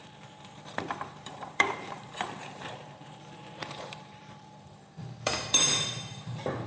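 Wire spider skimmer clicking and scraping against a frying pan as fried doughnuts are lifted out of hot oil, with faint sizzling. A louder ringing metal clatter comes about five and a half seconds in.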